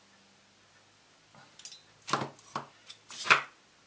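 A few short, sharp metal clicks and knocks, the loudest near the end, as a freshly reassembled aluminium platform bicycle pedal is rocked on its axle to check for play and a wrench is set down on the table. A little bearing play remains.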